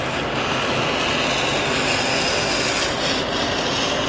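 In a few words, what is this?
hobby knife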